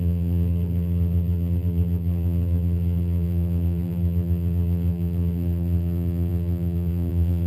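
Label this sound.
car engine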